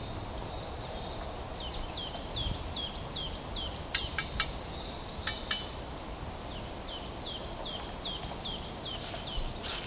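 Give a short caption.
Small songbirds calling repeatedly, with short, high, downward-sliding chirps in quick runs, over a low steady background rumble.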